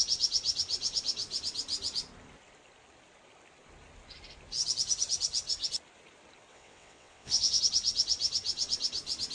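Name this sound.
songbird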